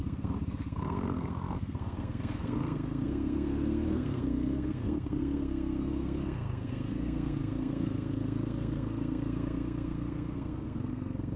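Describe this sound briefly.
2006 Yamaha Raptor 700R's single-cylinder four-stroke engine running as the quad is ridden, held at a steady pitch.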